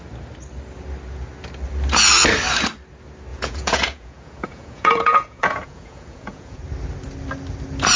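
Cordless nail gun firing nails into a pine and plywood frame: a few separate shots a second or more apart, each a short loud burst.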